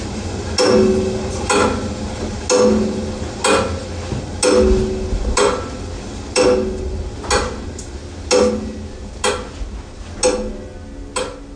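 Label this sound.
clock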